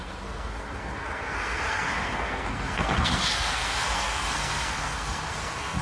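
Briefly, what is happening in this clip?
Diesel freight locomotives running.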